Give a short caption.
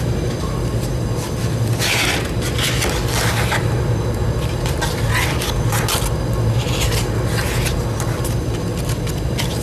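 Stiff, weathered watercolour sketchbook pages and a leather book cover being handled and turned: scattered dry paper rustles and crinkles with a few small taps, over a faint low hum.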